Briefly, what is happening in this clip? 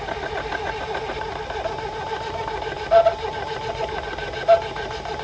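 Small motor-driven DIY lathe turning a 15 mm steel bar with a carbide insert, taking a very light cut of about 0.1 mm.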